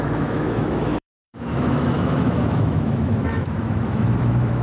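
Steady street traffic noise with a low engine hum. The sound cuts out completely for a moment about a second in.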